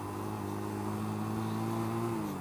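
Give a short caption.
1985 Honda Rebel 250's small parallel-twin engine running under way on the road, with wind noise.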